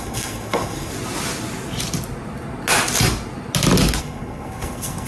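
Plastic cling film crinkling and rustling as it is wrapped around a glass baking dish, with light clicks throughout, a sharp knock about two and a half seconds in and another clatter about a second later.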